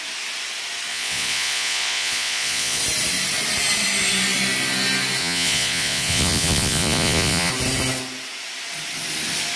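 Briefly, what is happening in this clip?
Handheld angle grinder cutting into a perforated steel cable tray, running in long stretches broken by four short pauses. The motor's whine shifts in pitch as the disc bites into the metal.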